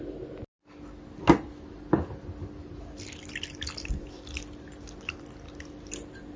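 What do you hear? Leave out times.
Juice dripping from canned pineapple chunks through a metal mesh strainer: a scatter of small drips and taps.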